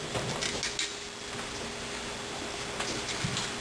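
Meeting-room background noise with a faint steady hum. Two sharp clicks come close together about a second in, and a few fainter ticks come later.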